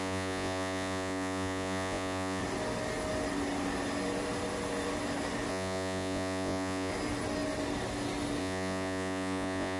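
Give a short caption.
Upright vacuum cleaner running steadily as it is pushed back and forth over carpet, a constant motor hum with a few steady tones in it.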